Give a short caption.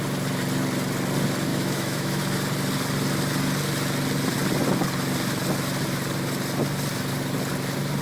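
Boat engine running steadily, a low even drone with a constant rushing noise over it.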